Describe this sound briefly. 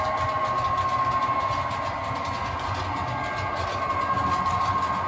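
Model trains running on a layout: the steady whine of their small electric motors, with the wheels running on the track.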